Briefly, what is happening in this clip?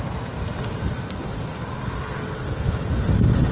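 Dodge Ram 2500HD pickup's 5.7-litre gas V8 running as the truck drives across a gravel lot, heavily buffeted by wind on the microphone.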